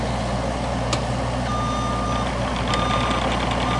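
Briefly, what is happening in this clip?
A Bobcat E26 mini excavator's diesel engine running steadily while the machine travels on its rubber tracks.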